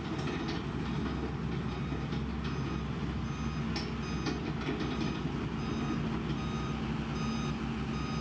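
Motor grader's diesel engine running steadily under load as its blade scrapes and pushes loose soil and gravel, with a reversing alarm beeping at regular intervals throughout.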